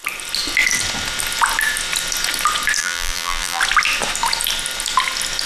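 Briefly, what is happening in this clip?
Pet drinking fountain running, its small water jets splashing back into the bowl.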